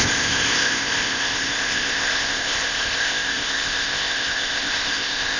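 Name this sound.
electric ratchet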